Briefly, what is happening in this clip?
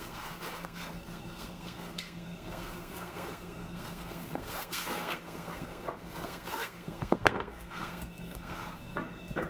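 Assorted rustling and clicking handling noises over a steady low hum.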